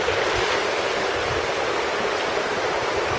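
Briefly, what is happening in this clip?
Steady rush of a shallow, rocky river running over stones, an even hiss with no distinct splashes.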